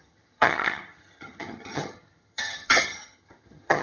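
Chef's knife chopping cooked shrimp on a wooden cutting board: sharp knocks of the blade on the board, irregular and roughly once a second. One brighter clatter comes about two and a half seconds in.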